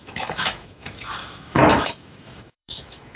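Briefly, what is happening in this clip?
Darts striking a bristle dartboard, as separate sharp knocks with smaller clicks of handling between them.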